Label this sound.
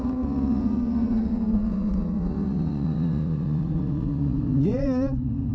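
motorcycle engine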